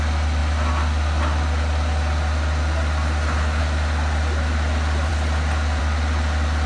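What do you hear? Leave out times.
CASE excavator's diesel engine running at a steady, unchanging pitch, a deep constant drone.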